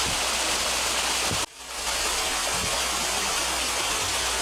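Water rushing and splashing over rocks in a shallow creek and a small waterfall, a steady hiss. It cuts off sharply about one and a half seconds in and comes back a moment later, a little quieter.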